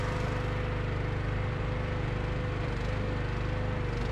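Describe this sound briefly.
Bossworth Group firewood processor running steadily, a constant whine above an even low drone, with no cutting or splitting heard.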